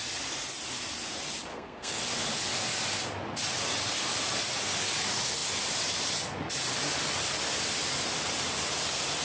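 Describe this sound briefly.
Gravity-feed paint spray gun hissing as it sprays a car bumper.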